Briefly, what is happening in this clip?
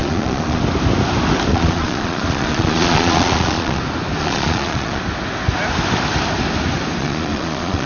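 Surf breaking and washing up over a pebble beach.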